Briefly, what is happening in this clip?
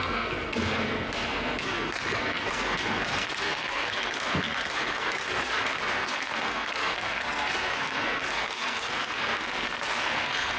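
Steady applause filling the ice rink, with many sharp taps mixed in.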